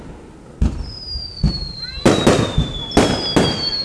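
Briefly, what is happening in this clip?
Aerial firework shells bursting overhead in quick succession: about ten sharp booms.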